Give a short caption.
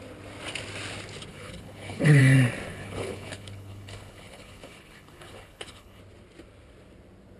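Handling and rustling noise as a handheld camera is carried through a cave among boulders, with a faint steady hum.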